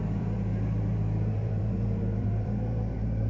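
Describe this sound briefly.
Weidemann compact wheel loader's engine running steadily as it pulls a harrow across arena sand.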